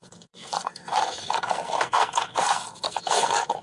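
Hands working with wiring and small plastic parts: irregular clicks, taps and rustling that get busier about a second in.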